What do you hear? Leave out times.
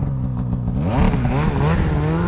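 Mountain snowmobile's two-stroke engine revving.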